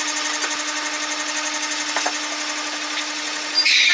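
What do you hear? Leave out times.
Small wooden sticks and birdhouse parts clicking and knocking against each other and the workbench as they are handled and fitted by hand.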